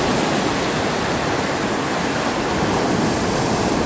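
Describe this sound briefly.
Ocean surf washing onto a sandy beach.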